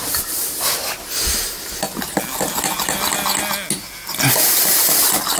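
Crêpe batter being beaten in a mixing bowl by hand: quick, rhythmic clicking and scraping strokes of the utensil against the bowl, several a second, with a louder scraping rush about four seconds in.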